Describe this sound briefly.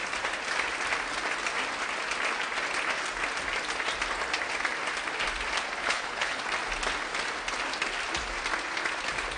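Concert-hall audience applauding: dense, steady clapping that holds without a break.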